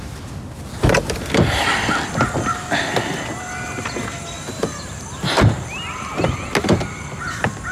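A car's rear door unlatched and swung open with a couple of knocks, followed by more thumps against the door and seat as a person climbs out and leans back in. The loudest knock comes a little past halfway through.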